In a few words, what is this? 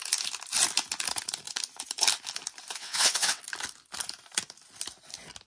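card pack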